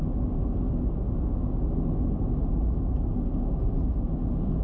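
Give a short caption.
Car cruising at expressway speed: steady tyre and road noise with a low engine drone underneath.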